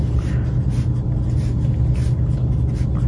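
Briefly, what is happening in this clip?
Graphite pencil writing on paper in short, light strokes, over a steady low hum.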